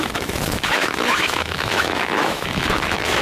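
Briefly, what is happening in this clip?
Nylon tent fabric and clothing rustling, with small clicks and scrapes.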